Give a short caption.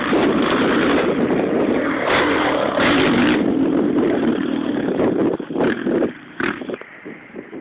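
Motocross dirt bike engines revving on a track, rising and falling repeatedly as the bikes accelerate and ease off. Several short rushing bursts of noise cut in over the engines.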